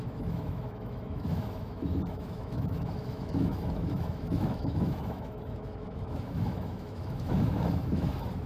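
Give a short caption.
Running noise of a Kanto Railway route bus heard from inside the cabin: engine and road rumble with irregular knocks and rattles and a faint steady whine.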